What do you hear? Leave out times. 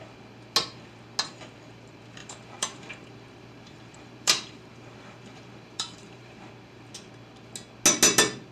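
A spoon clinking and scraping against a stainless steel mixing bowl as wet bread stuffing is stirred: irregular single clinks.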